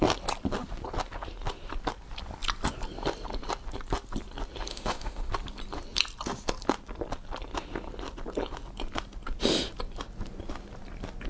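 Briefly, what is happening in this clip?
Close-miked eating of raw marinated shrimp: biting, sucking and chewing, a dense run of small wet clicks and soft shell crunches.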